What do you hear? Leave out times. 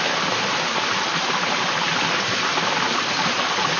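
Steady rush of flowing stream water, even and unbroken.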